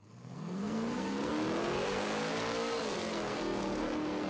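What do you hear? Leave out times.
Car engine revving.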